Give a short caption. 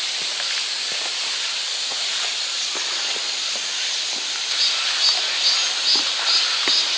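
Steady high-pitched hiss of insects in summer woodland, with faint regular pulsing.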